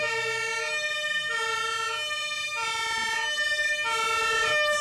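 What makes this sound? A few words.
fire engine siren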